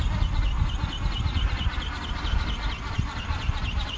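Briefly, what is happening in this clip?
Wind buffeting the microphone in a fluctuating low rumble, the loudest sound.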